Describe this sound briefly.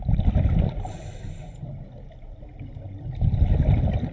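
A scuba diver's regulator heard underwater.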